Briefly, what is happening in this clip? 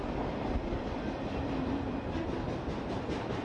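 Cars of a CSX mixed freight train rolling past at close range: a steady rumble of steel wheels on rail, broken by repeated clacks as the wheels pass over the rail joints.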